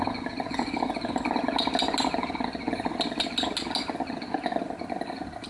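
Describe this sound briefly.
Water bubbling in a glass dab rig as someone draws through it, a steady gurgle.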